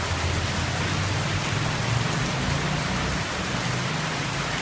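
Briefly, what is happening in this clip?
Steady heavy rain falling on a tiled courtyard and trees, with a few sharp taps here and there.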